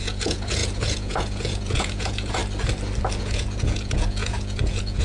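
Chef's knife blade pressed flat and dragged across a wooden cutting board, grinding garlic with salt and spices into a paste: irregular gritty scrapes and taps, several a second.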